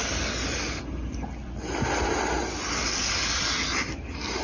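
Two cats hissing at each other in long, faint, breathy hisses, with short breaks about a second in and again about four seconds in.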